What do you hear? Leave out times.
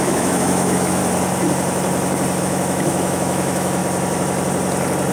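Chickpea curry sizzling and bubbling on a large hot iron griddle over a constant mechanical hum.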